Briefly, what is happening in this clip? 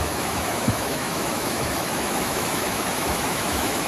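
Rushing white water of a rocky forest river cascade, a steady, even hiss and roar of water over stones.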